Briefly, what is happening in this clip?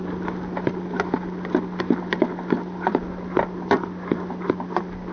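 A spoon knocking and scraping against a pot while pearl barley cooks.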